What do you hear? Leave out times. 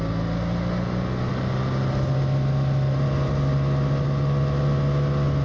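BMW F800R's parallel-twin engine running as the motorcycle is ridden along a winding road, heard from the rider's helmet.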